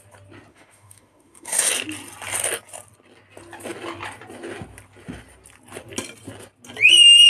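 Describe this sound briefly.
Crunching and chewing of fried papad crisps.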